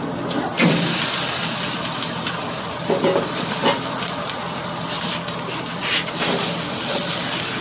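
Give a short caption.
Meat sizzling on a grill in wire grill baskets, a steady hiss.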